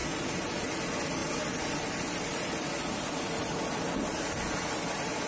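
Ground fountain firework spraying sparks with a steady hiss.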